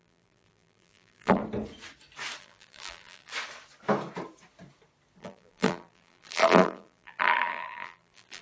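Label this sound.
tool chest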